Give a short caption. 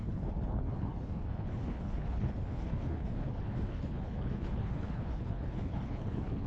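Steady wind rumble on the microphone over the road noise of a car driving.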